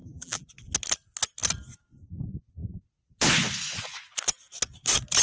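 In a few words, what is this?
rifle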